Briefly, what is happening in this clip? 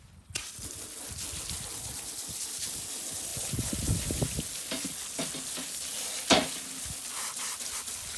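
Pressure-washer jet hissing as it blasts dirt and rust off a cast-iron Singer sewing machine treadle base.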